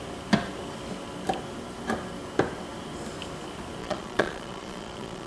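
A wall toggle switch flipped back and forth, giving several sharp, unevenly spaced clicks.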